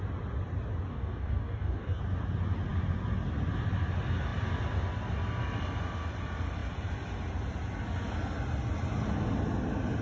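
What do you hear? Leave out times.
Jet engine noise of a Delta Air Lines Airbus A350 rolling along the runway.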